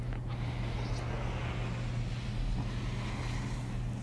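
Steady low hum of room noise, with a faint soft brushing from about a second in as a hand drags across a painted wall in a slow arc.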